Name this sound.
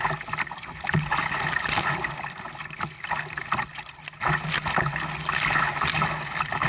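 kayak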